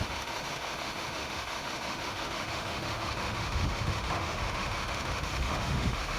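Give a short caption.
Diesel engine of an International 7500 WorkStar dump truck running as the truck drives slowly.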